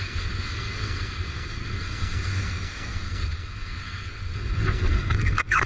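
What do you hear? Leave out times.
Wind buffeting the camera microphone of a kitesurfer riding over choppy water, a steady low rumble under the hiss of water rushing past the board.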